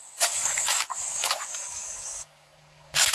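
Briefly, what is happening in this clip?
Car tyre rolling over and crushing things in several separate short bursts: hard plastic cracking and breaking, and water-filled latex balloons bursting with sharp bangs and splashes.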